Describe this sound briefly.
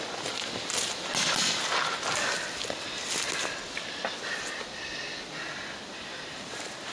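Paintball marker firing: a rapid burst of three shots.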